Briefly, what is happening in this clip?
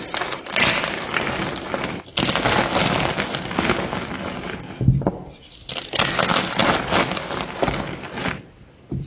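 Blocks of gym chalk being crushed and crumbled in bare hands: irregular bursts of dry crunching and crumbling, with a few sharper cracks as pieces break off and short pauses between squeezes.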